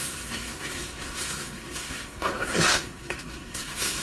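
Clear plastic gift bag crinkling and rustling as it is handled and gathered at the neck, with a louder crinkle about three seconds in.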